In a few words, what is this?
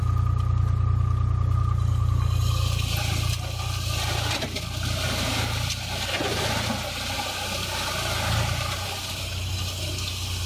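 tipping trailer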